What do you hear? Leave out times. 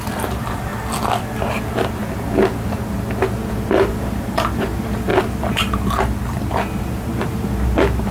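Crunchy Korean fried chicken being bitten and chewed close to the microphone: irregular crisp crunches and clicks.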